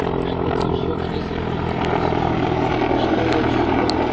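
Mi-28N attack helicopter flying past low overhead: steady rotor and turbine noise, growing a little louder in the first second. A few faint short ticks sound over it.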